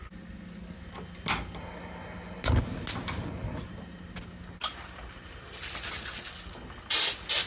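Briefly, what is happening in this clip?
Kitchen food-preparation handling sounds: a few sharp clicks and knocks of cups and containers.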